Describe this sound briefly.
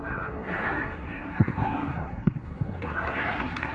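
Voices of footballers and spectators shouting and calling out, with no clear words, over background crowd chatter.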